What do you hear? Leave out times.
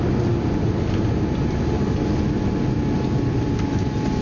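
Main-cabin noise of a Boeing 787-9 rolling on the ground just after landing: a steady, loud low rumble.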